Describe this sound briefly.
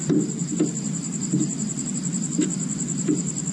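Crickets chirring steadily in the background over a low steady hum.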